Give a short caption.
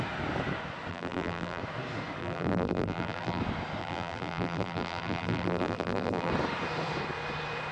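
Airbus A320-200 jet engines (IAE V2500 turbofans) running at low thrust as the airliner taxis: a steady rumble with a high whine.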